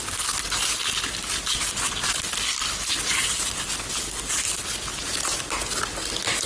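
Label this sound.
slime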